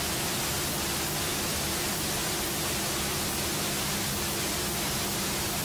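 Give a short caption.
Three-head CNC router's spindle running and milling an MDF door panel: a loud, steady hiss with a steady low hum underneath.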